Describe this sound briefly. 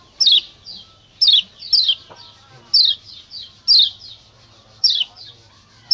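Kecial white-eye calling over and over.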